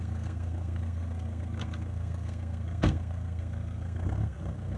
Sound effects > Vehicles
A mostly new Volvo car with a loud exhaust starting, pulling out, idling far away, and then pulling into a reverberant garage and shutting off. All i know is that the engine was severely overheated and has ran away before, so it will be getting swapped. Recorded from my mobile phone, with the Dolby On app.
automobile, car, drive, driving, engine, idle, ignition, motor, rev, revving, shutoff, start